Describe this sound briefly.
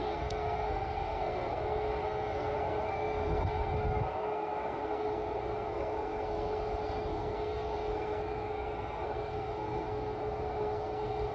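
Boeing 737 MAX's CFM LEAP-1B jet engines at taxi idle: a steady hum with one strong held tone over a low rumble.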